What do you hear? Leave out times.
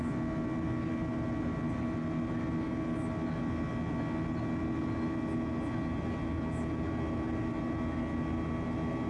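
Boeing 737-800 cabin noise during the climb after takeoff: the CFM56-7B engines' steady drone with several steady hum tones over the rush of air.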